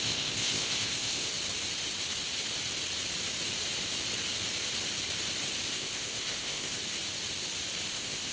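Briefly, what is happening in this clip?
Steady rush of wind over a camera mounted on the wing of a Grob G109 motorglider in flight, with no engine note standing out.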